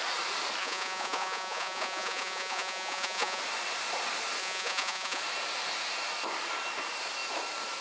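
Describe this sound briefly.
Steady noise of a subway station, with two faint steady tones running through it and occasional footsteps on the stone stairs.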